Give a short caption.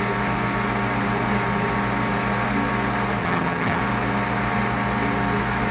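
Steady electrical mains hum with a layer of hiss, from the CRT monitor and CCTV equipment being filmed, unchanging throughout.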